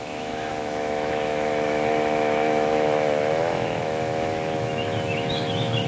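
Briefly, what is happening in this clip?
Small outboard motor on a rowboat running out on the lake.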